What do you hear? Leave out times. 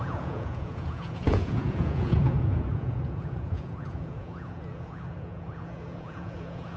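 Emergency vehicle sirens wailing in quick rising-and-falling sweeps.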